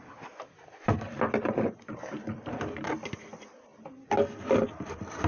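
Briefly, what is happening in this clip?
Close handling sounds next to the microphone.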